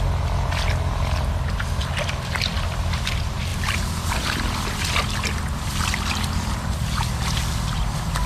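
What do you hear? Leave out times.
Hands splashing and sloshing in shallow muddy water, with scattered small splashes, over a steady low engine drone.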